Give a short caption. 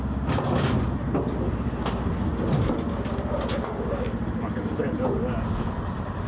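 Polaris UTV engine running as the vehicle is driven onto an aluminium trailer.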